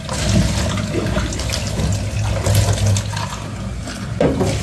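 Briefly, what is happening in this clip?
Water running from a kitchen tap into a sink, with scattered knocks and clinks.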